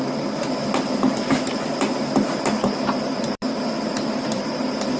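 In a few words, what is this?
computer mouse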